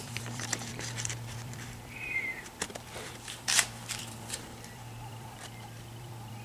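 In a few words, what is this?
clicks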